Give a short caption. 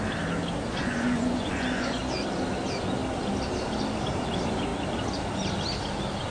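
Birds chirping and calling outdoors, many short calls throughout.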